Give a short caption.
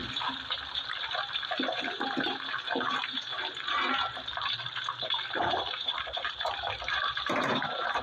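Marinated chicken pieces frying in hot oil in a steel wok: a steady sizzle. A few sharp metallic clinks come through as a slotted metal spatula knocks against the wok and a wire strainer.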